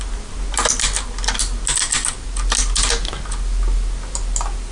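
Typing on a computer keyboard: a quick run of keystroke clicks between about one and three seconds in, then a few scattered clicks.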